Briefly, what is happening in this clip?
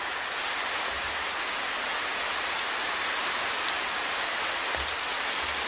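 Steady rain pattering on a tent shelter's fabric, heard from inside, with scattered faint drip ticks and soft thuds.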